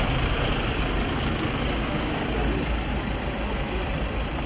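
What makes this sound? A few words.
ambulance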